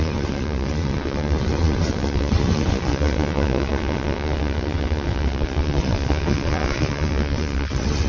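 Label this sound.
freight train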